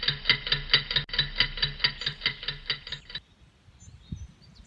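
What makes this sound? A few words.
ticking, birds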